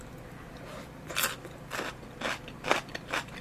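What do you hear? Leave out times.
Close-miked eating: chewing and biting with many sharp crunches, as of crispy batter-fried squid rings and hot dog coating, mixed with softer wet mouth sounds of chewy rice cakes.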